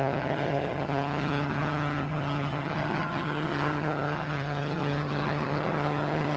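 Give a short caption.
Four-cylinder stock car engines racing, several engines at high revs at once, their pitches rising and falling as the cars lift and accelerate through the turns.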